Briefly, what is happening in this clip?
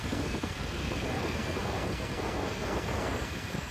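Riding on a motorcycle: wind buffeting the microphone over the bike's engine and road noise.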